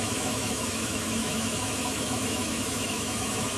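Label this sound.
water tap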